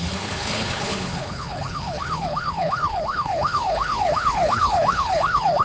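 Police siren in a fast yelp, its pitch sweeping up and down about three times a second. It comes in about one and a half seconds in and grows louder.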